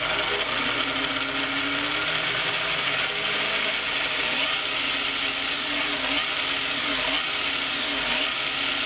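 Remo Hobby 1621 1/16-scale RC short course truck's brushed electric motor and four-wheel-drive gearing running steadily under throttle. The truck is up on a stand with all four wheels spinning freely in the air. It is a continuous whirring motor-and-gear sound with slight wavers in speed.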